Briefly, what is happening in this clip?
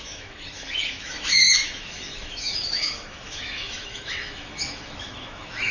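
Caged budgerigars chirping and chattering: scattered short, high calls from several birds.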